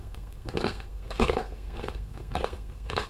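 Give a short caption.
Brittle strands of hardened tanghulu caramel sugar being bitten and chewed close to the microphone.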